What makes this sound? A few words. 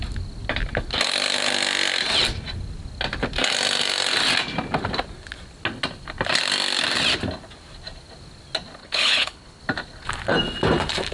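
impact wrench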